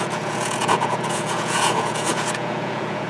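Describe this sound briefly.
Hands and a pen rubbing and scraping against a wall panel and a plastic outlet back plate.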